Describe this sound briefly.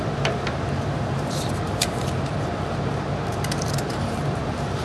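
Construction paper being handled: scattered light clicks and rustles as cut paper pieces are pressed down and moved.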